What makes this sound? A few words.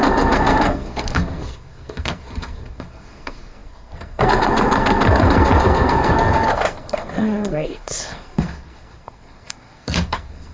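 sewing machine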